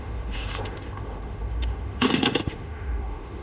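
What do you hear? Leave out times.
Hands sloshing rice in a plastic bucket of water.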